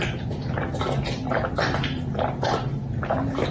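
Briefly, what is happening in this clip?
A person gulping water from two plastic bottles held to the mouth at once.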